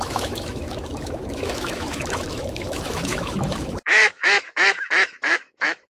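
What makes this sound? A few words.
chicken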